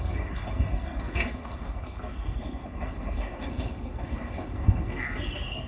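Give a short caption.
Open-air ambience.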